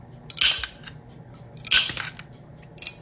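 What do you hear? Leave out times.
Glass nippers biting through fusing glass.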